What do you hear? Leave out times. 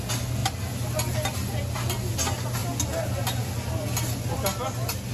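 Hibachi chef's metal spatula and knife clacking and scraping on a steel teppanyaki griddle, in irregular sharp taps as he chops and pushes onions, over food sizzling and a steady low hum.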